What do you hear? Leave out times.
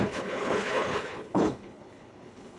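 Plywood cabinet box being slid and turned on a wooden bench.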